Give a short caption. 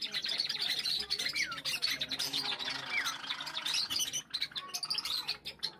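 A flock of Java sparrows chattering: a dense stream of rapid chirps and clicks.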